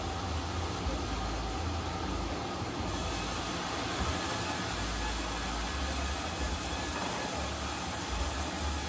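Sawmill machinery running steadily: an even, hissing noise with a low rumble underneath, cutting out for a moment near the end.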